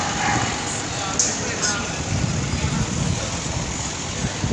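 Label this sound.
street ambience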